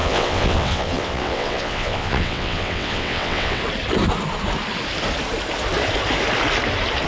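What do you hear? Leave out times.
Sea waves washing against the concrete tetrapods of a breakwater, with wind buffeting the microphone.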